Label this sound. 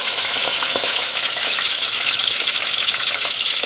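deep frying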